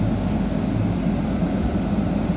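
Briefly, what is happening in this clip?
JCB 3DX backhoe loader's diesel engine running steadily under work.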